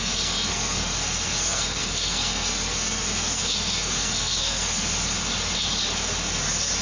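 3D printer running a fast print: a steady whirring hiss from its fans and stepper-driven motion, with faint repeating swells as the toolhead moves back and forth.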